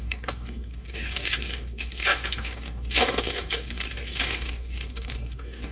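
Trading card pack wrapper being torn open and crinkled by hand, in irregular rustles with a couple of louder tearing bursts midway.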